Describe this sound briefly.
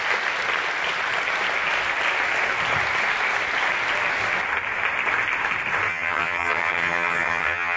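A large audience clapping continuously.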